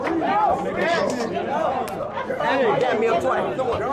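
Several people talking over one another: indistinct crowd chatter and reactions.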